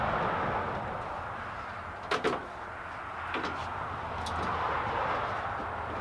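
A few short clicks and knocks of hands working the plastic bezel around a Mazda Miata's raised pop-up headlight, a quick double click about two seconds in, over steady background noise.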